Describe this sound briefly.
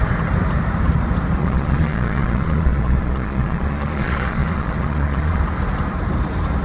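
Car driving in traffic, heard from inside the cabin: steady engine and road rumble.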